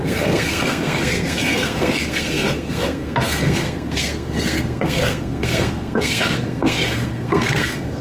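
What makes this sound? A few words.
spatula scraping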